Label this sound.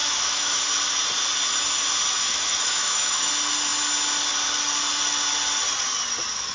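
electric motor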